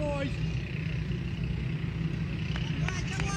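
Voices of players and onlookers calling across the field, heard at the start and again near the end, over a steady low rumble, with a few sharp clicks.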